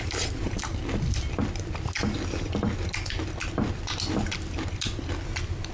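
Someone chewing and eating food, with small irregular clicks and taps of cutlery or dishes.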